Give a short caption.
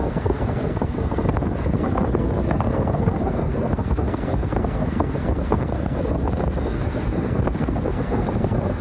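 A car driving along a road makes a steady low rumble of road and wind noise, with wind buffeting the microphone.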